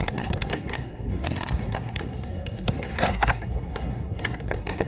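Brown paper bag crinkling and rustling as it is handled and opened: irregular crackles, with a denser burst about three seconds in, over a steady low background rumble.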